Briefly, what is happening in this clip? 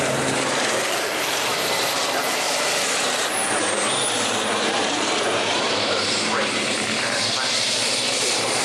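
Diesel engines of racing trucks running hard as the trucks pass along the circuit, their pitch stepping up and down. A high whistle sits over them and dips briefly several times.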